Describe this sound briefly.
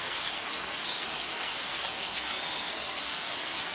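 A brood of native chicken chicks peeping, many high cheeps overlapping without pause over a steady high hiss.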